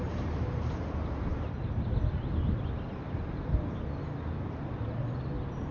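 Outdoor ambience: a steady low rumble with faint, short, high chirps, and a single thump about three and a half seconds in.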